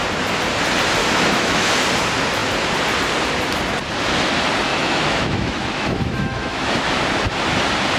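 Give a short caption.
Gale-force wind, force 7 to 8, buffeting the microphone over the steady rush of a rough, whitecapped sea.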